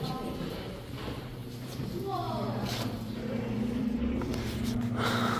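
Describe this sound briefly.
Indistinct voices of people talking, in short snatches, over a low steady hum.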